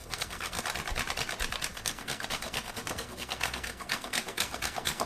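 Dark chocolate being grated on a flat handheld metal grater: quick rasping strokes, many a second, stopping near the end.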